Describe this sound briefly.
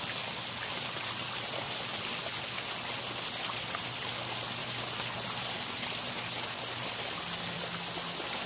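Submersible sump pump, a Zoeller M98, pumping a full basin out through a 1.5-inch pipe.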